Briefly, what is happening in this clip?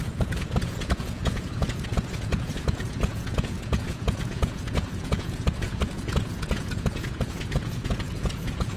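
IWASHITA Iron Works STRONG Type A 2.5 hp single-cylinder hopper-cooled stationary oil engine running steadily, with an even, rapid beat of firing and mechanical clatter.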